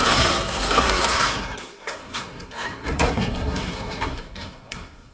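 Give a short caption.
Steady mechanical clatter of tools at work on an engine removal, as the last motor-mount bolts come off and the engine is taken up on a chain hoist. It runs in long stretches and stops and starts abruptly several times.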